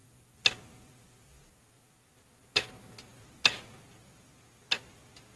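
About six short, sharp clicks spread unevenly over near silence, as stones are played on an online Go board.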